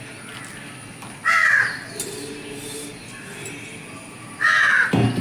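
A crow cawing twice, about three seconds apart.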